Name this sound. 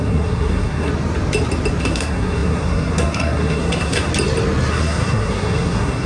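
glassware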